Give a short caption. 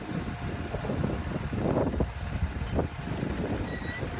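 Diesel Peterbilt front-loader garbage truck's engine running steadily while a steel dumpster is wheeled along the road, with repeated clunks and knocks.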